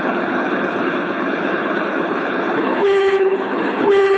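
Sound module of a large-scale model Deutsche Reichsbahn class 110 diesel locomotive sounding its horn: a short blast about three seconds in, then a longer one a second later, over the chatter of a busy exhibition hall.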